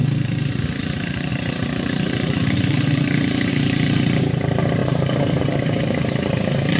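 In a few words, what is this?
engine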